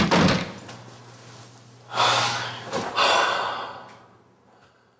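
A door shutting with a sharp thunk about a quarter-second in, followed by two long, heavy breaths about two and three seconds in.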